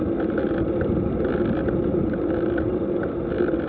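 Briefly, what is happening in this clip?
Steady rushing road and wind noise from a bicycle climbing at a steady pace, recorded from a camera mounted on the bike.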